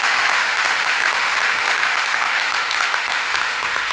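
Large audience applauding: dense clapping that slowly thins and quiets toward the end.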